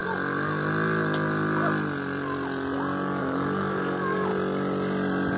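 Suzuki LT50 mini quad's small two-stroke single-cylinder engine running as the ATV is ridden, its pitch rising and falling with the throttle. A short sharp knock near the end.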